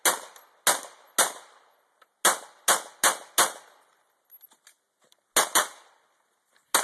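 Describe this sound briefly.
Handgun shots fired rapidly, mostly in close pairs (double taps), about thirty in all.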